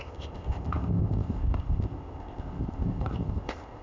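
Pickleball paddles hitting a plastic pickleball back and forth in a doubles rally: about five sharp pops, roughly a second apart, over a low rumble.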